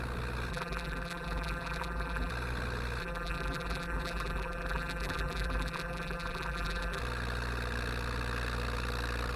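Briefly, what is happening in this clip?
Zetor 5211 tractor's three-cylinder diesel engine running steadily at road speed while pulling a load of wood, heard close to the upright exhaust pipe.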